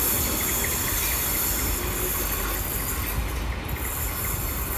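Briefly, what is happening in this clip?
Train wheels squealing on a curved track with a low rolling rumble as the stainless-steel carriages of the AK train move away.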